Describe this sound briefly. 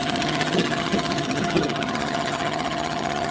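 Two-wheel walking tractor's single-cylinder diesel engine running steadily under load as its wheels churn through paddy mud.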